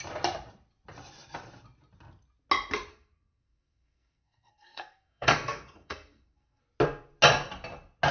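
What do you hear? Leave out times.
Dishes being shuffled and knocked together, clattering in about ten short bursts of clinks separated by moments of silence.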